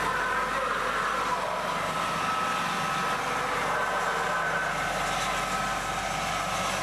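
Playback of a World War II combat recording of tank radio transmissions from the 1944 Battle of Guam: steady radio static and hum, with a faint wavering whine and no clear words.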